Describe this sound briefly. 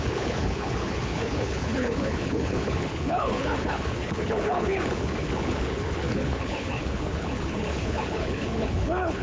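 Steady splashing of water polo players swimming and thrashing in a pool.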